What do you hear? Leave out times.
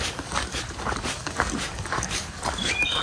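Footsteps crunching steadily and irregularly on a gravel and rock hiking trail, with a bird chirping briefly a few times in the forest around.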